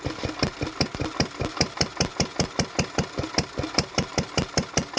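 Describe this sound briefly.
Lister stationary engine running steadily, a regular even beat of firing strokes.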